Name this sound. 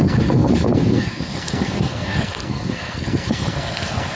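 waves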